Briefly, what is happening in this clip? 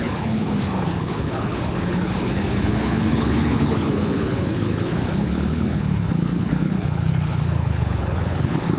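Traffic on a wet city street.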